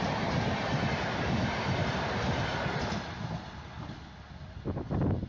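Blue-and-yellow LHB coaches of the Gatimaan Express passing close at speed: a loud, steady rush of wheels on rail and air. About two and a half seconds in it drops away sharply as the last coach clears, leaving a fading rumble.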